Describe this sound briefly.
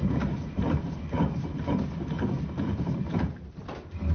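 Composite baseball bat being turned by hand through the rollers of a heated bat-rolling press, the rollers running with a rhythmic clicking and rubbing.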